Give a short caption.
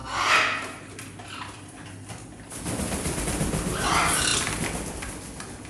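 A raccoon eating dry kibble from a stainless steel bowl: many small crunching clicks and clinks of food against the metal.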